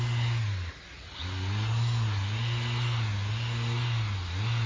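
Random orbital sander sanding body filler on a car panel: its motor hum cuts out briefly about a second in, then starts again and dips in pitch several times as it is pressed into the surface.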